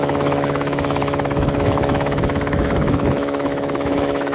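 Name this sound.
helicopter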